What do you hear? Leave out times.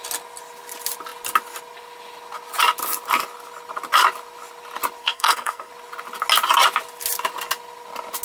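Pine boards knocking, clattering and sliding against each other as slats are set in place on a wooden pallet, in irregular sharp knocks with pauses.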